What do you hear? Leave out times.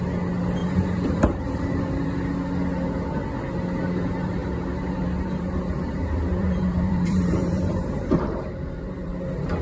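Running noise inside a moving 651 series electric train: a steady low rumble with a low hum that holds and breaks off several times.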